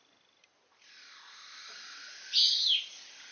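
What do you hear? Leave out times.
Bird calls.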